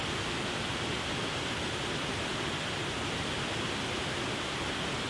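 Waterfall cascading over rock ledges into a pool: a steady, even rush of falling water.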